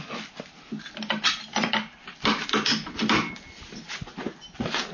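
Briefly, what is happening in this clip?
Irregular clicks, clanks and taps of hand tools and sheet metal being handled at a workbench, in uneven bursts with short quiet gaps.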